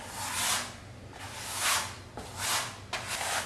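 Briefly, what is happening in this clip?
A wide flat bristle paintbrush swept back and forth across a canvas, laying on a coat of gesso.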